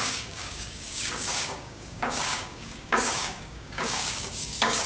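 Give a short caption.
Irregular sharp taps and clicks.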